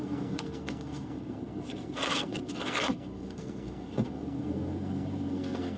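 BMW 325xi's 2.5-litre inline-six idling on a cold start with a steady hum whose speed slowly sags and rises again, an unsteady idle from an engine that will not stay running, for reasons the owner is unsure of. Scraping rustles come about two to three seconds in, then a sharp click.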